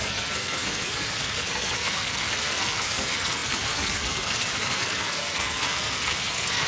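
Heavy rain mixed with hail falling on a paved street, a dense steady hiss that cuts in abruptly just after the start.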